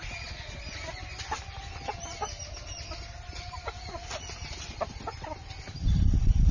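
Desi chickens clucking, with one long drawn-out call and short clucks over it. About six seconds in, a loud low rumble of wind on the microphone suddenly takes over.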